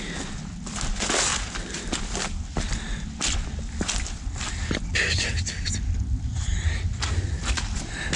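A hiker's footsteps on a wet, muddy trail, an irregular run of soft sharp steps and splats, over a steady low rumble.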